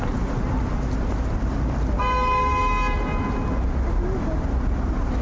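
A car horn sounds once about two seconds in, a single steady tone held for about a second and a half. Steady low city traffic rumble runs beneath it.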